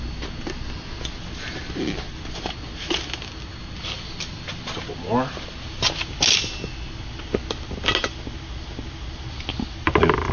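Scattered light knocks and taps as play balls are handled and set down on a vacuum former's table, the sharpest knock about six and a half seconds in, over quiet room noise.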